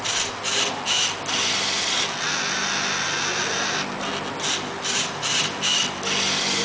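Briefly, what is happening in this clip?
LEGO Mindstorms NXT Rubik's Cube solving robot at work: its motors run in many short bursts while plastic parts scrape and rattle as the cube is gripped, turned and flipped.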